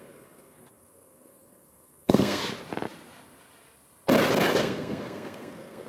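500-gram Razzle Dazzle consumer firework cake firing: two loud aerial bursts about two seconds apart, each a sharp bang that fades over about a second, with a smaller pop between them.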